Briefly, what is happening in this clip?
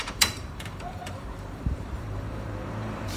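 A hand tool working the screws and plastic clips of a Toyota Hilux Revo's front grille: scattered clicks and taps.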